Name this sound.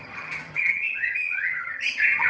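songbird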